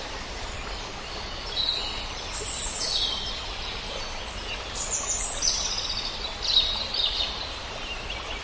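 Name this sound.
bird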